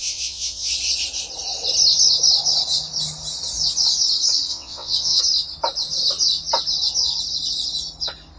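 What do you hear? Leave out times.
Weaver birds chattering.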